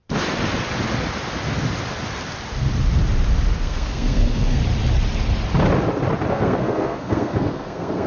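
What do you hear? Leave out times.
Heavy rain pouring in a cyclone storm.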